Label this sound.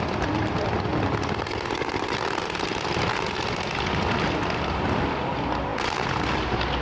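fireworks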